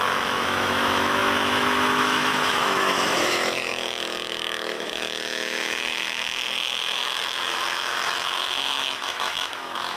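Small-engined kart-class race car running laps on an oval, its buzzing engine dropping in pitch about two and a half to three and a half seconds in, then changing pitch again as it carries on around the track.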